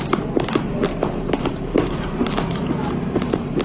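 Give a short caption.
Raw rice grains being chewed, cracking between the teeth in a rapid, irregular run of sharp crunches.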